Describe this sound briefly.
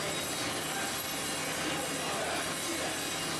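Popcorn production line machinery running: a steady, even mechanical noise of the popper and conveyors, with no pauses.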